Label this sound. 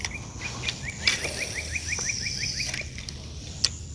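bird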